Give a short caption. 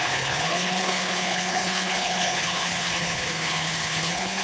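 Gas chainsaw cutting into a wooden plank, revving up and holding at full throttle.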